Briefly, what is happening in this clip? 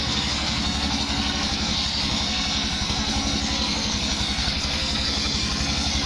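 Engine-driven bench circular saw ripping teak boards lengthwise.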